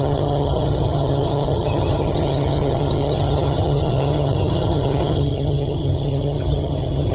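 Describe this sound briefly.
Gas stove burner being lit.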